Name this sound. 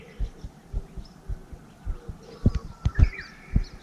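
handling noise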